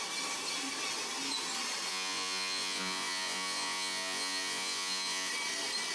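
Christmas toy train running on its track, a steady whir from its small electric motor.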